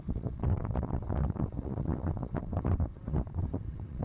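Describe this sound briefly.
Wind buffeting the microphone on a moving motorcycle, gusting unevenly over the bike's running engine.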